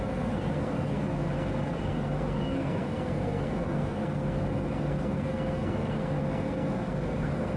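Steady hum and whir of electric trains standing at a station platform, their cooling fans and air-conditioning running, with a faint high tone pulsing a few times a second through most of it.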